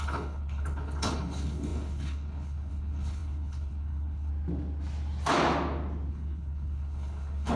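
Portable aluminium siding brake clanking as its clamp and bending handle are worked on trim coil: a few light knocks, one loud metal clank about five seconds in that rings briefly, and another clank near the end. A steady low hum runs underneath.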